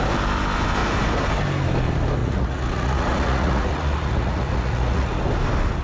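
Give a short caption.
Quad bike (ATV) engine running while being ridden over sand, its pitch rising and falling with the throttle, with wind rushing over the microphone.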